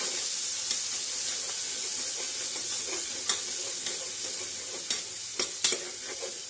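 Sliced onions and ginger-garlic paste sizzling in hot oil in an aluminium pressure cooker while being stirred, sautéed until the paste's raw smell cooks off. A metal slotted ladle scrapes and clicks sharply against the pot a few times in the second half.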